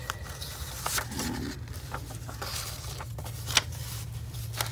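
Paper and card rustling and sliding as journaling cards are drawn out of a paper pocket and the journal's pages are handled, with scattered soft clicks and one sharper tap about three-quarters of the way through, over a steady low hum.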